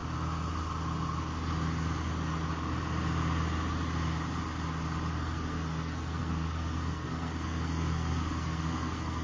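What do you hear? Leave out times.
Twin piston engines and propellers of an L-26B (Aero Commander) droning steadily in cruise flight, heard from inside the cockpit, with a slow, regular pulsing running through the drone.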